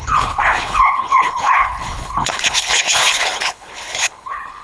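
Hunting dog yelping and whining: several short falling yelps, a louder outburst in the middle, and a drawn-out whine near the end.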